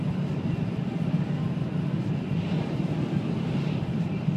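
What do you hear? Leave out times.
Inside the cabin of a BMW 735i (E65) at about 240–250 km/h, near its top speed: its 3.6-litre V8 running steadily at around 6,000 rpm, mixed with wind and tyre noise, the speed slowly creeping up.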